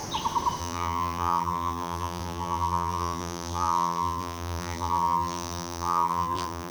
水上巷, 埔里鎮桃米里, Nantou County - Bird and Traffic Sound
Faced with bamboo valley below, Bird sounds, Traffic Sound
Zoom H2n MS+XY